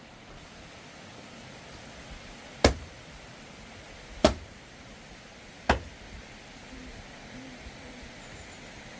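Three sharp knocks or blows, about a second and a half apart, over a steady background hiss.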